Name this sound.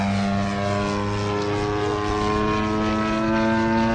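model airplane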